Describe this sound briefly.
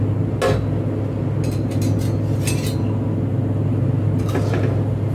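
Steel ladle clinking and scraping against an aluminium kadai while stirring sugar into water for syrup.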